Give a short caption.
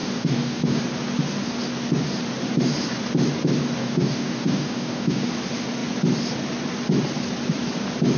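Dry-erase marker writing on a whiteboard.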